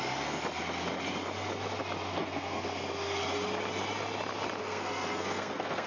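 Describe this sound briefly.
Dumper truck engine revved up to drive the tipper as the loaded body rises and dumps its load of wet sand.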